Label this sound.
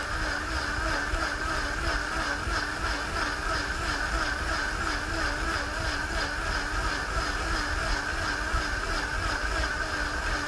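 blender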